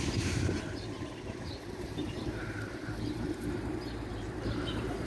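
Railway station platform ambience: a steady low hum, with a brief hiss just after the start and faint short chirps scattered through.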